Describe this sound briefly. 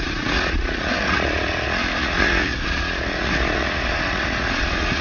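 Dirt bike engine running under changing throttle as the bike is ridden over rough dirt and grass, its pitch rising and falling as the rider opens and closes the throttle, over a steady low rumble.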